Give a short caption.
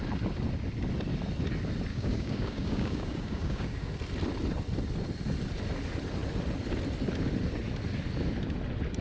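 Wind buffeting a chest-mounted GoPro's microphone as a mountain bike rolls along a dirt singletrack: a loud, steady rumble, mixed with the tyres and bike rattling over the trail.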